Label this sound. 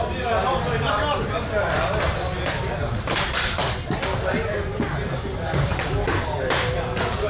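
fighting sticks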